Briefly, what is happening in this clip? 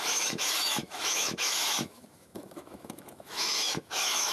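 Hand-held piston air pump inflating a Gumotex Twist inflatable kayak.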